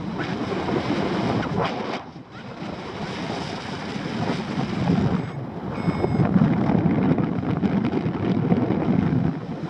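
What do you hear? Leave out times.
Airflow rushing over the microphone of a paraglider in flight: a steady wind noise that swells and dips.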